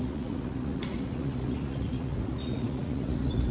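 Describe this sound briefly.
Woodland birds singing.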